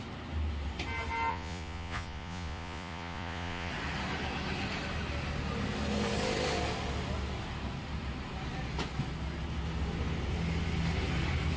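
Road traffic: a steady low engine rumble, a short horn toot about a second in, and a vehicle passing that is loudest about halfway through.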